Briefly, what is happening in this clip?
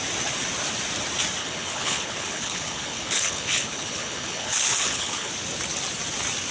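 Leaves and brush rustling in short, scattered bursts as the camera is pushed through foliage.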